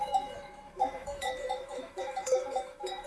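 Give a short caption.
Many bells worn by a grazing flock of sheep, ringing and clanking together with lots of overlapping tones.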